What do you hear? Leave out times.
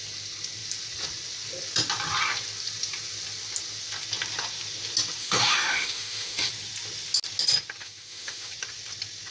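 Rosquillas (orange-flavoured dough rings) deep-frying in a pan of hot oil: a steady sizzle, broken by a few short knocks and clinks against the pan.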